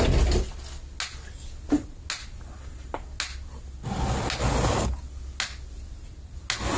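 Gallagher BEV2 electric fence energizer pulsing after repair, its transformer giving a sharp click about once a second at an even rate: the unit is working again. Between clicks there is rustling and scraping as the open chassis is handled.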